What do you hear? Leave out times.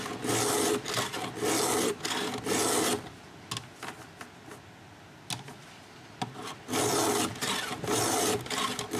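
Stihl 2-in-1 EZ file, two round files and a flat file in one holder, rasping back and forth over the cutters and depth gauges of a 3/8 low-profile Picco saw chain.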